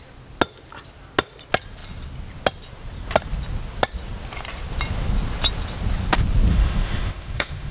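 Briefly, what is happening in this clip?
Heavy kathari cleaver chopping through goat meat and bone on a wooden stump block.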